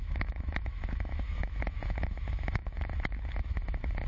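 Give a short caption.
A 2001 Subaru Impreza 2.5RS's flat-four engine running hard as the car is driven fast over a dirt rallycross course, heard through heavy wind buffeting on an outside-mounted camera.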